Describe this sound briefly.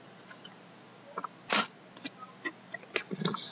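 Hockey trading cards being handled by hand.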